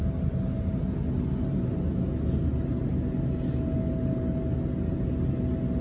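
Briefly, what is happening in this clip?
Bus engine running, heard from inside the passenger cabin: a steady low rumble with a steady whine over it.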